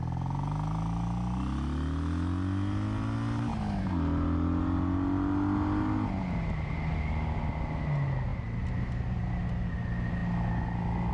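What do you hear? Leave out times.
Kawasaki W800 air-cooled parallel twin, with stainless headers and reverse-cone megaphone slip-on mufflers, accelerating hard from a standstill.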